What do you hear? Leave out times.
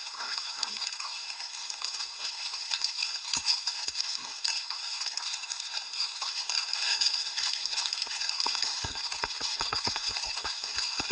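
Horses' hooves on a gravel forest track under a steady hiss.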